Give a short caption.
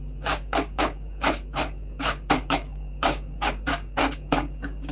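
Metal spoon scooping steamed couscous and clinking and scraping against an aluminium couscous steamer and a serving dish.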